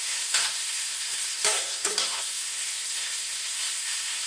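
Pork and cabbage filling sizzling in a cast iron skillet as a metal spoon stirs it, with a few short scrapes and knocks of the spoon against the pan in the first half.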